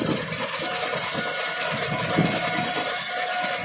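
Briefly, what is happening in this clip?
Fire engine idling steadily, a low rumble with a thin steady tone above it.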